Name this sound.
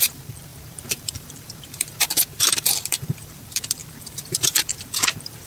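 Lego bricks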